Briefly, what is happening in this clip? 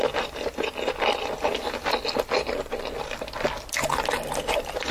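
Close-miked eating sounds: wet chewing and mouth smacks as rice and chicken curry are eaten by hand, with crunches from raw cucumber slices and squishing as fingers work the rice into the gravy.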